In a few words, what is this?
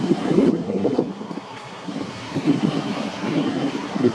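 wind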